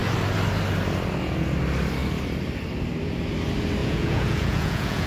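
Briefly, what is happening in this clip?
Steady road traffic passing over a bridge.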